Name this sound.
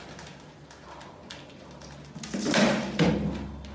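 rat trap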